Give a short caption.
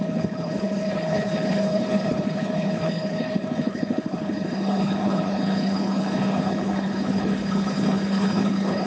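Helicopter engine and rotor noise heard from inside the cabin, running steadily at cruise: a low drone with a constant whine above it.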